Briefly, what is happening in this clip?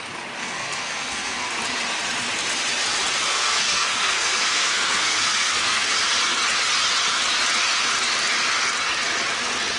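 HO-scale model of a class E 140 electric locomotive running along the track, a steady rolling hiss of wheels on rail and the small motor that swells and fades as it passes.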